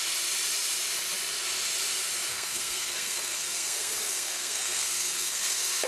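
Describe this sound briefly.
Oxy-fuel cutting torch hissing steadily as it cuts through the steel of a scrapped steam locomotive.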